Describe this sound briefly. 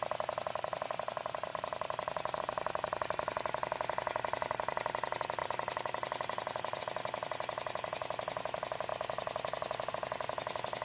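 Belt-driven piston air compressor running: an electric motor turns the pump, which beats out a fast, steady pulse of strokes as it pumps air into the tank.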